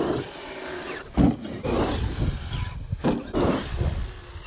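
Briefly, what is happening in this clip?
Electric brushless motor of a Traxxas X-Maxx RC monster truck whining as it revs up and down over dirt jumps. Short thuds from the truck landing and bouncing come through several times.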